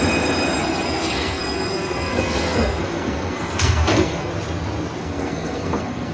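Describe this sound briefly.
Low-floor electric tram pulling into the stop: a steady rumble that swells as it rolls past and slows, with a faint high whine from its motors.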